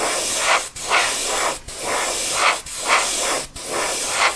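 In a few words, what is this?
airbrush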